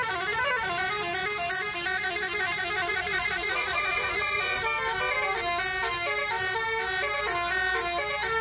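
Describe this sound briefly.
Bus telolet horn, a Basuri multi-tone horn, playing a fast tune of stepping notes without pause.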